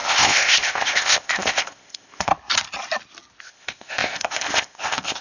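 Rustling and crinkling of paper and plastic packaging as small beauty products are handled, in two spells, with a sharp light knock about halfway through.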